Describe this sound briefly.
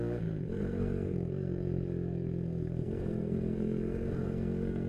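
Yamaha Jupiter MX single-cylinder four-stroke engine, bored up to 177 cc with a 62 mm piston, running under way.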